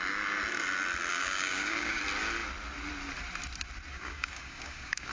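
Motocross bikes launching off the start at full throttle, the nearest engine's pitch rising and dipping through the first seconds. After about three seconds the engine note eases and wind rumble on the microphone takes over, with scattered sharp ticks.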